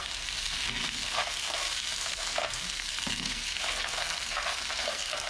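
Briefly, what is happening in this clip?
Mussels sautéing in hot oil in a pan, sizzling steadily while being stirred.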